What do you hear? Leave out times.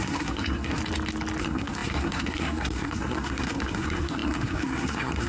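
Braised chicken stew bubbling and crackling as it simmers in a cast-iron pot, over a steady low hum.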